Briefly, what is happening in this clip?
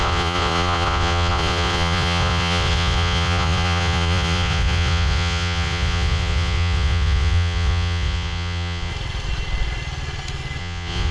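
Motorcycle engine running as the bike rides along at a steady pace.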